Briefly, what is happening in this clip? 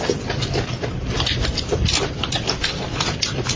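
Two people eating: chewing and slurping noodles, with chopsticks and tableware clicking and clinking in irregular bursts.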